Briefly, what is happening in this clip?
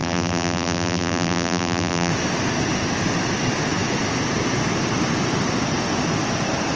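Creek water cascading fast over sloping rock slabs: a loud, steady rushing roar.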